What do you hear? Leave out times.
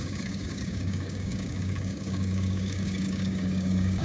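Kubota rice combine harvester running steadily as it cuts through the rice, a continuous low engine and machinery hum.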